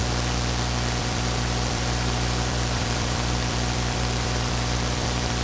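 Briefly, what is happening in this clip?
Steady hiss of the recording chain with a low electrical mains hum and a faint thin high whine, unchanging throughout.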